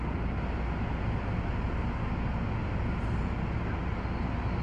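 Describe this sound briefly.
Steady on-board noise of a Keio 7000 series electric commuter train, even throughout.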